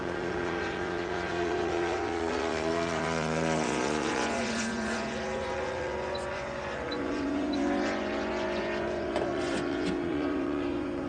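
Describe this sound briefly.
Goldberg Ultimate model biplane's engine and propeller running in flight, a steady drone whose pitch slides down and up several times.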